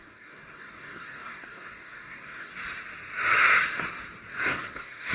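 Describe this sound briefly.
Fire hose nozzle spraying water on a fire: a steady hiss.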